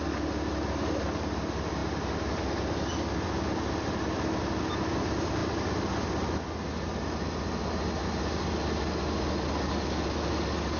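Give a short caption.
A CSX freight train's lashed-up diesel locomotives approaching and passing close by, their engines running with a low rumble and a steady hum.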